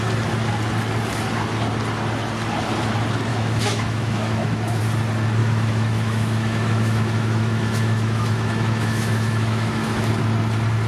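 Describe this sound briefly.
Heavy diesel machinery running steadily with a constant low hum: an asphalt paver working while a dump truck feeds it mix. A few light clicks are heard now and then.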